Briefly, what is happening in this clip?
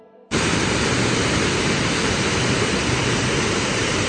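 Steady rushing of a mountain waterfall pouring down a rocky stream bed.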